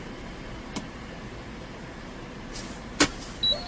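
Steady road and cab noise of a truck driving along a highway, picked up by its dashcam. There is a faint click about a second in, a sharper click about three seconds in, and a brief high beep near the end.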